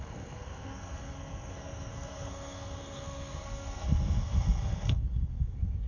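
Salvaged 1980s Ford truck 12-volt worm-gear motor running with a steady whine as it winds the chicken-door cable. It cuts off abruptly about four and a half seconds in and starts again a second later, with low thumping just before the stop.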